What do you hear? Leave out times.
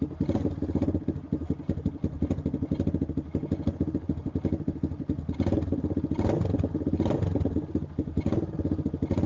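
A 2004 Honda CRF150F dirt bike's four-stroke single-cylinder engine with a BBR full exhaust, running at idle with frequent sharp crackles.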